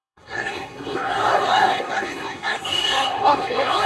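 A crowd of people chattering, many voices talking over one another. The sound drops out for a moment at the very start, then the chatter comes in.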